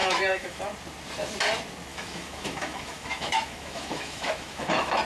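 Food sizzling in frying pans on a gas stove, with several sharp clinks of dishes being taken down from a cupboard.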